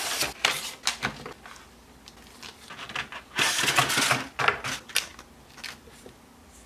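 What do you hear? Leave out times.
Clear plastic packaging crinkling and rustling as it is handled, with many small clicks, in two bouts.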